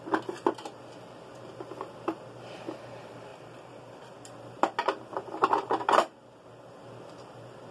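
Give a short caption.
Small clicks, taps and rustles of makeup items being handled, coming in short clusters, over a steady low hum.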